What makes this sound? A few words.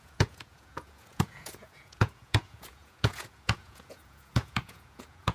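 basketball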